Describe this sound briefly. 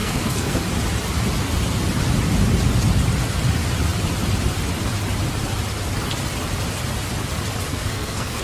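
Steady rain falling.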